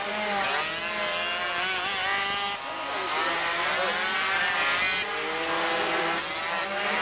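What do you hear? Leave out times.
Several 50cc two-stroke racing mopeds running hard around a tight circuit, their high-pitched engines overlapping and rising and falling in pitch as they accelerate out of corners and ease off into them.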